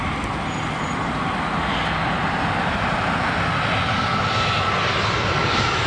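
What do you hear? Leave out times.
Jet airliner on approach.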